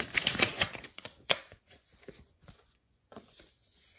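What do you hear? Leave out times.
Trading cards and plastic card sleeves being handled.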